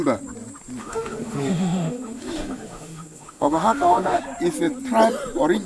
Young Himba woman singing, and Himba guide introducing us to the people.